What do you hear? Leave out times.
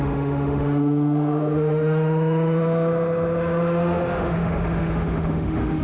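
Yamaha XJ6's 600 cc inline-four engine pulling under steady acceleration while riding.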